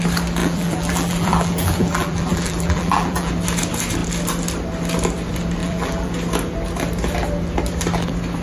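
Two dogs eating dry kibble from plastic bowls: irregular crunching and clicking as they chew and nose the bowls, over a steady low hum.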